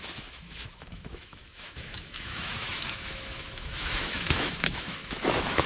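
Close rustling of brush, leaves and camouflage clothing against the microphone, with small snaps and handling knocks, building up about halfway through as a hunter settles into cover.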